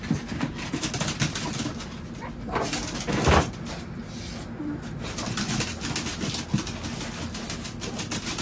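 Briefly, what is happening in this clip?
Chihuahuas scampering about on a plastic tarp: paws scratching and rustling.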